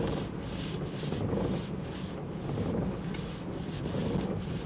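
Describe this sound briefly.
Shiny PVC rain suit rustling and crinkling as the wearer moves, in quick repeated strokes, over a steady low hum of car cabin noise.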